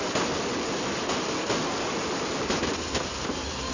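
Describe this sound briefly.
Fireworks display: a dense, continuous crackle and hiss of bursting stars, with about ten sharp bangs of shells exploding scattered through it.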